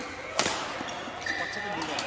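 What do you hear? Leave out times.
Badminton rackets striking a shuttlecock during doubles rallies: sharp hits at irregular intervals.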